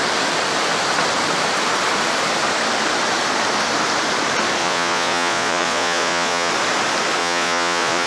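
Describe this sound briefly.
Mountain torrent rushing steadily over rocks in a narrow gorge, with a few brief sharp clicks over it.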